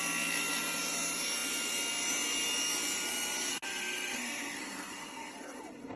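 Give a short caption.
Bosch GTS 18V-216 cordless table saw running and ripping a length of CLS softwood along its fence: a steady motor whine under the cutting noise of the blade.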